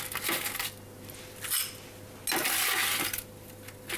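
Crushed ice scooped and tipped into a short tumbler glass, a rattling clink of ice against glass. There are a couple of small clinks, then a longer, louder pour about two and a half seconds in.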